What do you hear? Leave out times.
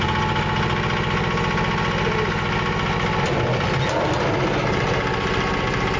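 Small diesel engine running steadily with a regular beat, driving the winch drum of a mini concrete lift as the bucket is hoisted and lowered.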